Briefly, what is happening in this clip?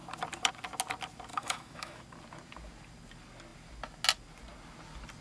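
Irregular small metal clicks, taps and scrapes of a screwdriver working the tone-arm mounting screws inside a Technics SL-1200 turntable base, with light clinks of loose metal parts.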